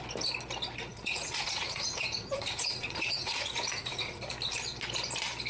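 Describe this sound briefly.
Nunchaku spun in continuous figure eights, the chain rattling and clinking in quick irregular clicks as the sticks whirl, wrap around the hand and are caught again.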